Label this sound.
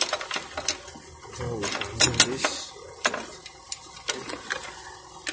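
wiring connector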